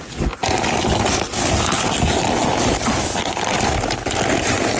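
Pink fiberglass insulation batt rustling and crinkling as it is handled and pushed up into the floor cavity between the joists.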